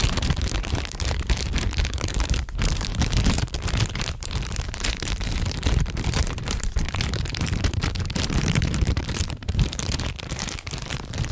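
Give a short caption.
Clear plastic bags crinkled and scrunched by hand right against a microphone: dense, continuous crackling with low handling thumps underneath.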